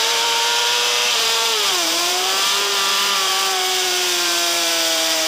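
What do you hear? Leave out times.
Honda CBR600RR's inline-four engine at high revs under hard riding, its pitch rising and falling through the corners with several sudden jumps at gear changes, over a steady rushing noise.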